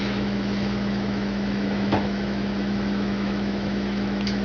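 A steady electrical hum with an even hiss behind it, unchanging throughout.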